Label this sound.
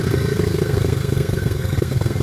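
motorcycle engine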